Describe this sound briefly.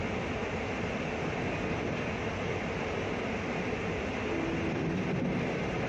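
Electric commuter train running along the track, heard from inside the driver's cab as a steady rumble.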